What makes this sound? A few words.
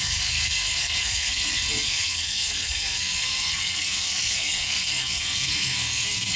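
engraving pen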